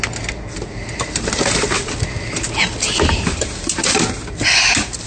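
Cardboard boxes and plastic wrap being shifted about inside a metal dumpster: scattered knocks and thuds in the second half, with a crinkling rustle near the end.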